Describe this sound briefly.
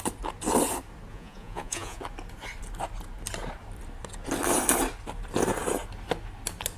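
Close-miked eating: chewing and slurping noodles in soup, with small clicks of chopsticks against the bowl.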